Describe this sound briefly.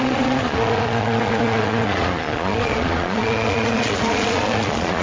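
Rally car engine heard from inside the cabin at full throttle, its pitch climbing through the revs and dropping sharply again and again at gear changes and lifts, with a few short bursts of noise along the way.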